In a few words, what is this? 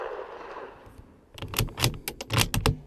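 rifle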